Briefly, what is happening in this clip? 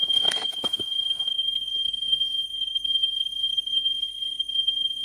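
Steady high tone of about 3.2 kHz from a smartphone's tone-generator app, carried round on a spinning record player, its pitch rising and falling slightly with each turn: the Doppler effect.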